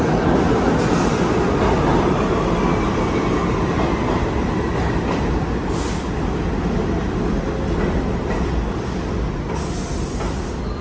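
New York City subway train with stainless-steel cars pulling in alongside the platform: a steady, loud rumble of wheels on rail, echoing in the underground station, easing off slightly as it slows, with a faint wheel squeal.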